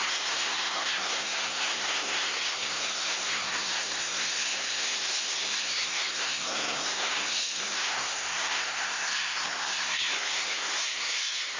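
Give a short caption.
Airbrush spraying paint: a steady hiss of air and paint.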